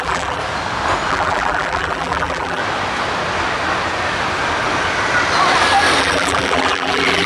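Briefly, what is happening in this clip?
City street traffic: cars and motor scooters driving past, with a continuous road noise.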